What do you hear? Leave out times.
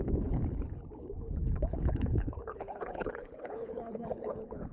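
Rushing, gurgling water of a fast mountain stream heard with the microphone dunked underwater.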